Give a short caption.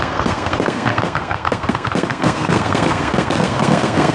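Aerial fireworks finale.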